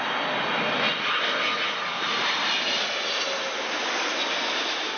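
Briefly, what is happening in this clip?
Boeing 777-200 freighter's twin jet engines on final approach.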